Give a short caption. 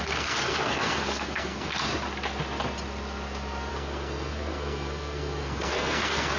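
Excavator demolishing a wood-frame cottage.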